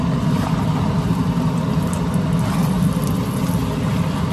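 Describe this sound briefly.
Steady low rumble of a running vehicle, even throughout.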